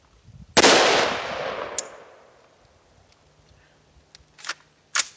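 A single 5.56 shot from a PSA Freedom 10.5-inch AR-15 pistol, followed by a long echo that fades over a second and a half. About four seconds later come two sharp metallic clacks half a second apart as the rifle's action is worked by hand, during a session plagued by feeding stoppages.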